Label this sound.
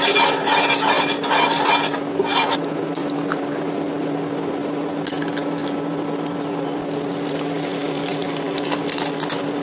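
cooking utensils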